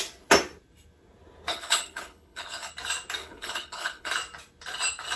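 Small metal faucet mounting parts clinking and rattling as they are handled and worked together by hand. Two sharp clicks near the start, then a run of quick, light, irregular clinks from about one and a half seconds in.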